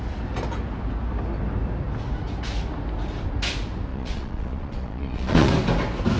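City street traffic: a steady low rumble of passing vehicles, a brief sharp hiss a little past halfway, and a louder surge of vehicle noise near the end.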